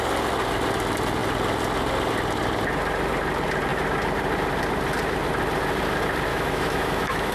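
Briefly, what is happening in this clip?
A small skid-steer loader's engine and a backhoe's engine running together.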